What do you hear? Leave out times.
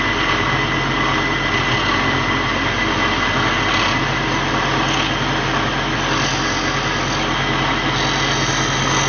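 Electric lapidary grinding machine running steadily with a hum and a thin whine while an opal is held against its wet grinding wheel, with several short bursts of grinding hiss as the stone is pressed on.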